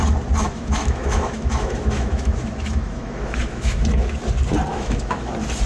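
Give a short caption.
Irregular knocks, clicks and rubbing from tools and gear being handled, over an uneven low rumble.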